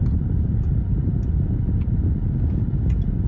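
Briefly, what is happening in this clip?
Steady low rumble inside a parked car, with a few faint clicks of chewing.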